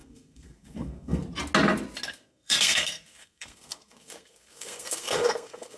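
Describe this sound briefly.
Scattered metal clanks of tools on the truck's leaf spring assembly.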